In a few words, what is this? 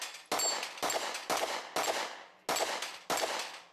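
gunshots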